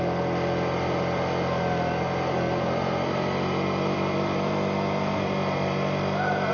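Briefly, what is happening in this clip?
Single-cylinder four-stroke motorcycle engine running at steady revs under way.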